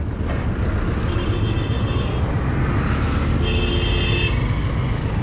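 Road traffic with a motorcycle engine idling low and steady. A vehicle horn sounds twice, each blast about a second long, a couple of seconds apart.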